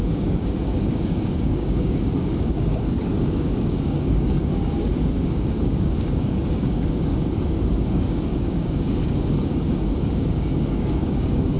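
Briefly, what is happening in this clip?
Steady cabin noise of a jet airliner in flight: an even, low rumble of engines and airflow with a faint steady hum, unchanging throughout.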